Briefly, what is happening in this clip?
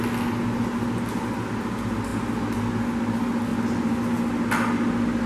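A steady low electrical hum in the background.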